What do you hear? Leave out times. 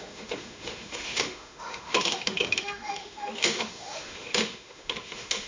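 Small plastic clicks, taps and rattles of a rubber-band loom and its hook as rubber bands are pulled and looped off the pegs.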